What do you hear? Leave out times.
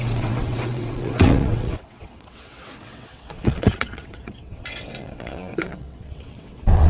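Top-loading washing machine filling with water: a steady rush of water into the drum with a low steady hum.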